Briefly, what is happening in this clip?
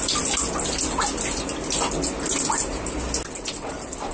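Water running from a wall tap onto a child's hands, splashing and dripping as the hands are rubbed under the stream.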